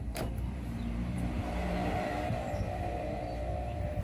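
A sharp plastic click as a mains plug is pushed into a wall socket, followed by a steady low rumble with a hum over it that swells and eases off, and another sharp click near the end.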